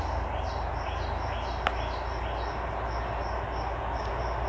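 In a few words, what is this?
cricket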